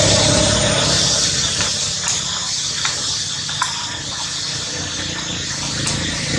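Steady background hiss, slowly fading, with a few faint sharp clicks scattered through it.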